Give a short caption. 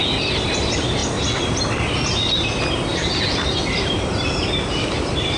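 A dense chorus of small birds chirping continuously over a steady, low rush of wind, with a couple of sharp ticks.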